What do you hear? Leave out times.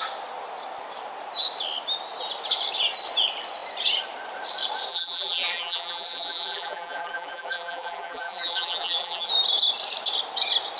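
Birdsong: many bright chirping and trilling phrases from small birds, coming in clusters with short pauses, over a steady faint background hum.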